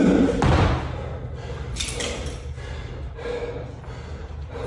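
Two heavy thuds close together within the first second, from the pull-up bar rig and an athlete dropping down onto a rubber gym floor, followed by quieter shuffling and handling noises.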